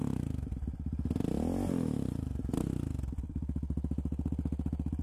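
Yamaha Raptor 700's single-cylinder four-stroke engine through a Big Gun dual aftermarket exhaust, idling loudly, blipped once about a second in, its pitch rising and falling back to idle.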